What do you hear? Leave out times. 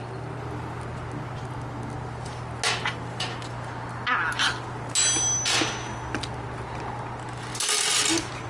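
Knife and fork clinking and scraping against a plate on a metal mesh table: a handful of separate sharp clicks and clanks.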